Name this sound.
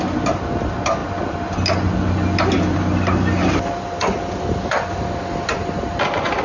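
construction machinery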